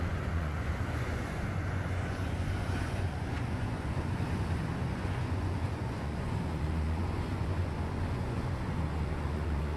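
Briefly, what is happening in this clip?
Wind on the microphone over a steady low rumble of boat engines and harbour water.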